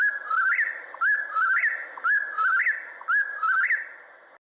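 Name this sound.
bird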